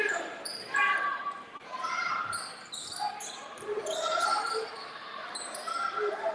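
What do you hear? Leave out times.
Basketball game play on a hardwood gym floor: a basketball bouncing in irregular knocks, with players and spectators calling out in the hall.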